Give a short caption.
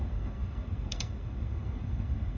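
Computer mouse clicking.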